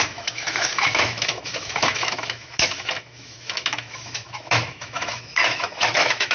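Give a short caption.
Plastic casing and parts of a UPS being handled and taken apart by hand.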